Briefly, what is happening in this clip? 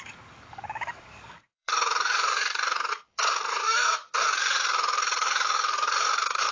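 Raccoons calling to each other in short, high squeaky chirps and squeals.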